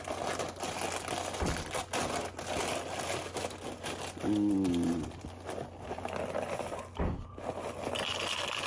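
A cardboard cereal box and its inner bag being pulled open, with continuous crinkling and tearing. About halfway through comes a short low grunt, the loudest sound. Near the end a brighter rustle rises as the box is tipped toward the bowl.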